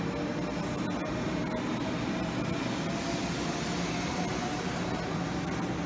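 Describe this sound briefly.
500 Series Shinkansen pulling out of a station and gathering speed: a steady rumble of the cars rolling past.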